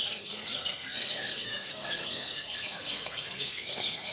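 Long-tailed shrikes (cendet) singing at a songbird contest: a dense, unbroken stream of fast, overlapping chattering and whistled phrases from several birds at once.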